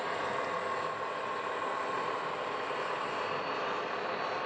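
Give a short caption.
Model trains running on a layout, a steady rolling hum.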